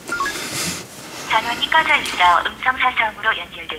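Mobile phone call audio through the earpiece: a few faint beeps early on, then from about a second and a half in a thin, telephone-quality stream with the rhythm of speech as the call is placed.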